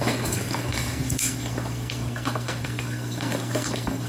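Plastic bag of fine black aquarium sand being handled and pulled open: faint rustles and ticks, with one sharp crackle about one and a half seconds in, over a steady low hum.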